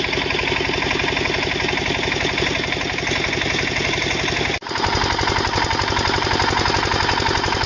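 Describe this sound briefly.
A small stationary engine driving a water pump runs steadily for boring a tube well.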